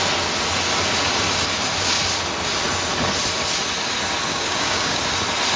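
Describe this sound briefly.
Oxy-fuel cutting torch hissing steadily as it burns through the steel of a railroad rail.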